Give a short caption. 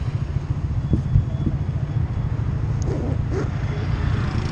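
Motorcycle engine idling steadily.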